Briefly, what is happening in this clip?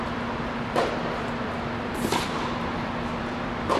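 Tennis balls struck by rackets in a crosscourt baseline rally on an indoor hard court.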